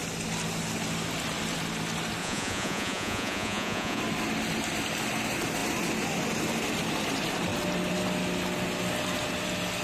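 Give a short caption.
Sea water washing and splashing against rocks, with the faint steady hum of a small fishing boat's engine underneath.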